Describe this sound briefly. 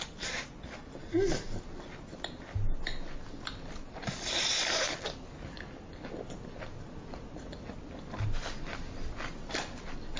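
Close-up chewing of a mouthful of raw fish wrapped in lettuce: crisp crunching and wet mouth clicks.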